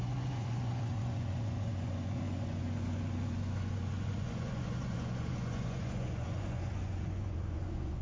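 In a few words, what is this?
car engine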